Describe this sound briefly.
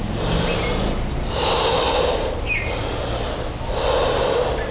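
A person breathing slowly and audibly during a yoga flow, several unhurried breaths, each a soft rush of air.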